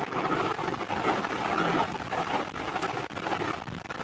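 Loud noise from an open microphone on a video call: a steady, rushing noise with no clear words.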